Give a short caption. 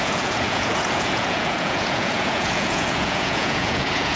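Steady rush of a fast river flowing over a shallow, rocky bed.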